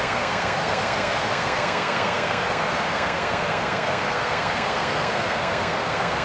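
Steady, even rushing noise that does not change, with no calls, clicks or other distinct sounds in it.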